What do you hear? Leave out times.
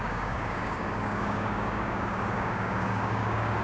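Steady road traffic noise.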